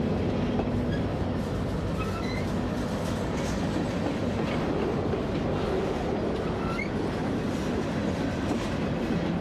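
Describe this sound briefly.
Freight train of covered hopper cars rolling past close by: a steady rumble of steel wheels on rail with clicking over the rail joints and scattered brief high squeaks from the wheels.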